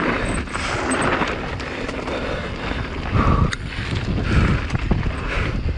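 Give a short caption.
Giant Reign Advance mountain bike descending a dirt trail at speed: steady wind noise buffeting a chin-mounted action camera, with tyre rumble and frequent clicks and knocks as the bike rattles over the terrain.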